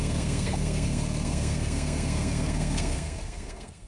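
A car engine idling with a steady low hum, which stops about three seconds in and dies away within about half a second.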